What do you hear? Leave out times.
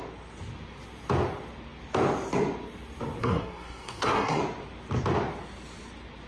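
About ten irregular sharp knocks and thuds as plastic water tubing and fittings are handled and worked onto a pump fitting on a wooden table.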